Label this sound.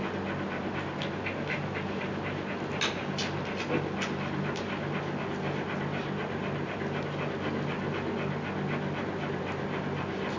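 dog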